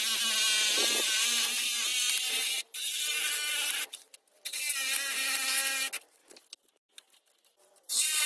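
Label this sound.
angle grinder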